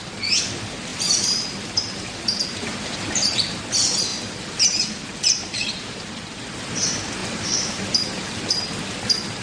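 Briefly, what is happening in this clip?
Small birds chirping, short high calls repeated many times over a steady background hiss.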